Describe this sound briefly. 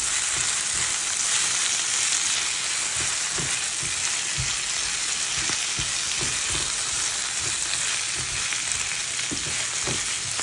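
Spinach, zucchini and onion sizzling in oil in a nonstick frying pan while a silicone spatula stirs them, with scattered light knocks of the spatula against the pan.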